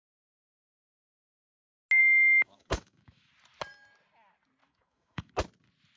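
A shot timer's loud start beep, held for about half a second, then a precision rifle shot. Under a second later comes a short ring from a hit on a steel target, and a second rifle shot near the end, preceded by a small click.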